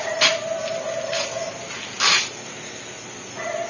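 A slatted metal gate being handled and opened, its hinge or roller giving a steady high squeal for about a second and a half and again briefly near the end, with a few sharp metallic clanks and a short scrape a little after two seconds in.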